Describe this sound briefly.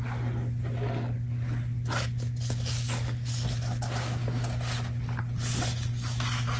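Hands rubbing and scratching the paper of a book: a string of short, crisp strokes.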